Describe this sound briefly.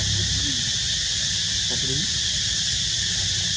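Steady, high-pitched drone of a chorus of insects.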